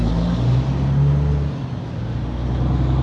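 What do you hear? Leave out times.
Freight train of covered hopper cars rolling past on the rails, the steady wheel-and-rail noise easing as the train moves away.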